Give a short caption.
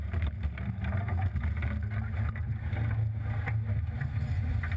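Ford F-150 pickup's engine running at low revs as the truck drives through a shallow stream.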